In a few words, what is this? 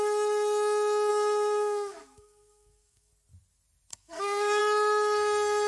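horn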